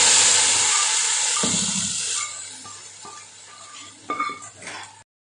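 A tadka of hot oil with whole dried red chillies and cumin is poured into a pot of kadhi. It sizzles loudly as it hits, and the hiss fades over about two and a half seconds. Then a ladle stirs it in, clinking against the metal pot.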